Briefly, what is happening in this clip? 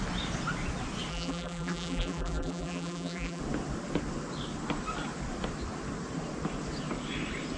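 Birds chirping and calling in short, scattered notes over a steady background hiss.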